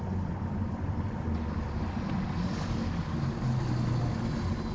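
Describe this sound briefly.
Car engine and road noise from inside the cabin, picked up by a dash cam's microphone while driving.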